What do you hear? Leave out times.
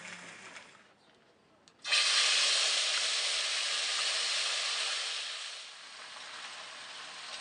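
Soybeans sizzling in a hot metal pan as they are stirred.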